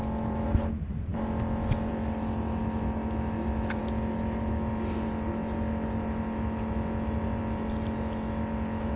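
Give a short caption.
An engine runs steadily at an unchanging pitch.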